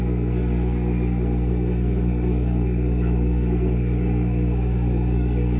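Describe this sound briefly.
Steady low electrical hum of an aquarium pump, running without change.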